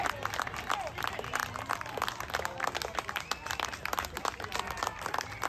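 Spectators clapping close by, sharp uneven claps several times a second, with crowd voices calling out behind them.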